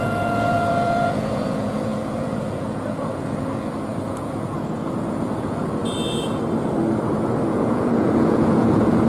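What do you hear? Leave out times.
Road traffic on the bridge above: a heavy vehicle passes.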